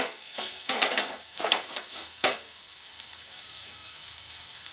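A metal spatula scrapes against a nonstick frying pan about five times in the first two and a half seconds as a thin lacy pancake is loosened and turned over, followed by steady sizzling of the batter frying in oil.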